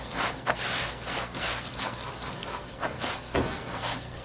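Dry breadcrumbs rustling and crunching as gloved hands press and pat a batter-coated sandwich into a metal tray of them, in a run of quick scraping strokes with a couple of short knocks.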